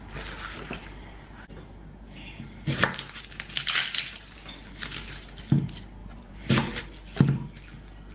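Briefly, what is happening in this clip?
Kitchen knife cutting and peeling small onions on a wooden cutting board.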